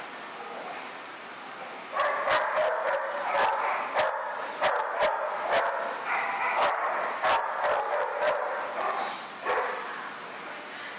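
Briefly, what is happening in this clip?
Dogs barking and yipping during rough play. The calls come in several bursts.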